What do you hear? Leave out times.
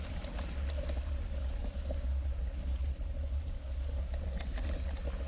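Mountain bike riding over a wet, muddy gravel track, heard from a bike-mounted action camera: a steady low rumble of vibration and wind on the camera, with the tyres crackling and splashing over stones and puddles.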